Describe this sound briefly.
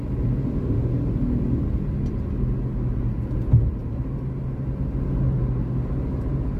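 Car engine and road noise heard from inside the cabin at highway speed, a steady drone and rumble.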